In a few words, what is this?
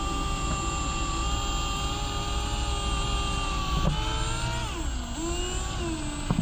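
cordless drill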